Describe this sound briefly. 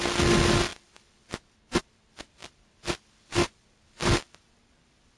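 Irregular bursts of static crackle, short and sharp-edged, from an analog FPV video link's audio channel, over a faint steady hum.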